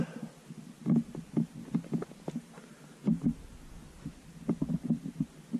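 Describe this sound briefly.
Footsteps tramping through deep snow.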